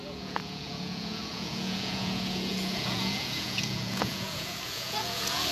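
An engine running, its low hum stepping up and down in pitch, with three sharp clicks during it.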